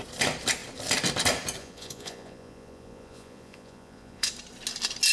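Metal clinks and scrapes of a nut driver working against an oven's range terminal block and its sheet-metal bracket: a quick run of sharp clicks in the first two seconds, a pause, then more clatter near the end.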